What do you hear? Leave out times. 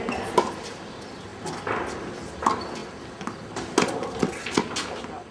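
Tennis ball being hit by racquets and bouncing on a hard court during a rally.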